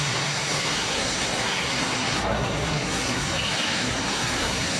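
Rear-loading compression garbage truck running with its hydraulics working, a loud, steady mechanical noise as the raised rear tailgate is lowered.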